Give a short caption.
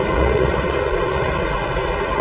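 Dramatic soundtrack.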